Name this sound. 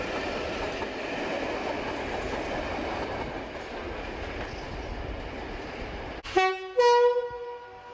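train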